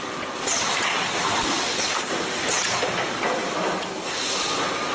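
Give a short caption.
Automatic cup filling and sealing machine running: a steady mechanical clatter of the indexing cup tray and heads.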